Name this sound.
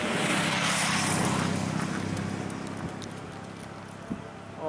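car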